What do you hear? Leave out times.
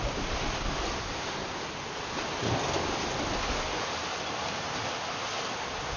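Pretty loud rush of wind-driven waves around a sailing catamaran in choppy seas, with wind buffeting the microphone.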